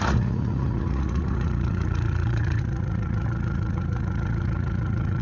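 Abarth 595's 1.4-litre turbocharged four-cylinder engine starting with a brief crank, heard through its Record Monza exhaust. It runs at a raised idle, then settles to a steady idle about two and a half seconds in. The owner believes the exhaust's valve is stuck shut by an over-tight spring.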